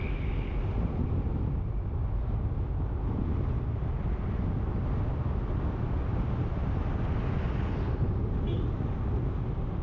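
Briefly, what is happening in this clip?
Steady road and engine noise from a car driving, with several short horn toots along the way.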